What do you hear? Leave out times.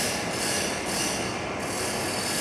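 Metal lathe running, turning a metal bar into an air-hose nipple, with a hiss that swells and fades at intervals as the tool cuts.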